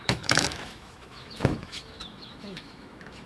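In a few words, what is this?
washing machine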